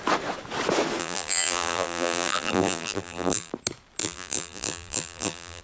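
Tarp fabric rustling and scuffing, then about eight sharp taps at an even pace of roughly three a second: a tent stake being hammered in.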